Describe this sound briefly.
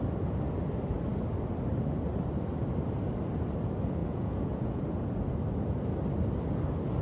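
Ocean surf breaking offshore and washing over a rocky beach: a steady low rush of water with no distinct single crashes.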